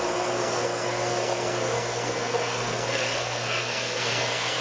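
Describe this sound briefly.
Swimming-pool filter pump running: a loud, steady motor hum with a rushing-water noise.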